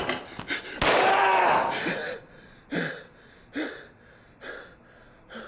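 Two pistol shots, a sharp crack at the start and a louder one about half a second in that rings on, with a man's voice crying out over it. Then four short gasps, each falling in pitch.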